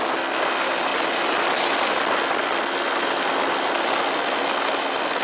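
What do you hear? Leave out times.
Motorcycle riding at road speed: a steady rush of wind and road noise with the engine's drone underneath.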